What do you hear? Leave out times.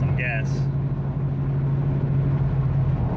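Cabin sound of a 1997 Pontiac Trans Am WS6 on the road: its LT1 V8 gives a steady drone under road noise.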